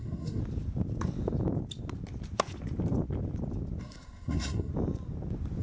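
Tennis ball being hit with a racket and bouncing on a hard court: a string of sharp pops, irregularly spaced, about one to three a second. Underneath is a steady low rumble of wind on the microphone.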